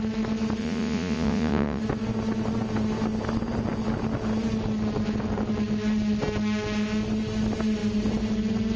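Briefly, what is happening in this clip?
DJI Flame Wheel F450 quadcopter's brushless motors and propellers humming steadily, close to the onboard camera, with a faint high whine above.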